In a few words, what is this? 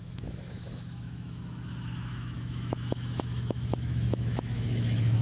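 engine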